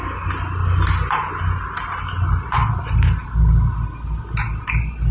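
Screwdriver working the screws out of a speaker cabinet's back panel: faint scattered clicks and scrapes of the tip in the screw heads, with dull handling bumps throughout.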